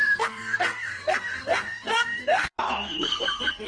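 Snickering laughter: a quick run of short, rising 'hee' sounds, about two or three a second, cut off abruptly about two-thirds of the way through. After the cut comes a different sound with a steady high tone.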